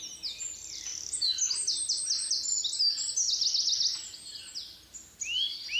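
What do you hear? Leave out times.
Songbird singing: a busy run of high chirps and fast trills, ending with two arching calls.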